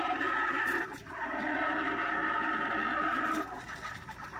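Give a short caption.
Espresso machine steam wand frothing milk in a mug: a loud hiss with a steady screeching tone that shifts in pitch and level a few times as the wand sits deeper or shallower in the milk.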